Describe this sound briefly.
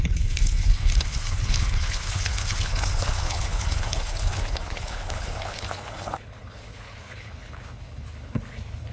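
A Mitsubishi four-by-four SUV driving slowly along a muddy forest track.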